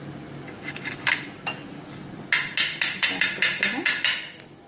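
A steel spoon clinking against a steel vessel. There are two clinks about a second in, then a quick run of about eight sharp clinks, some five a second.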